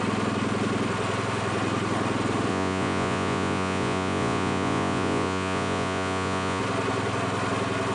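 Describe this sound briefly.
Small single-cylinder petrol engine of a belt-driven air compressor, running steadily while it fills the tank with air.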